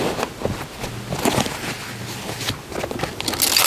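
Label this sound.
packet and gear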